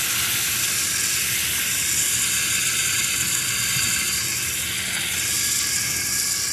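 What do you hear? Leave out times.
Steady hissing rustle of cloth rubbing over the phone's microphone.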